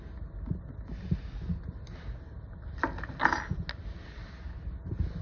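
Light metallic clicks and taps of a small screw and screwdriver being handled against the steel needle plate of an industrial sewing machine, the sharpest clicks about three seconds in and near the end, over a low steady hum.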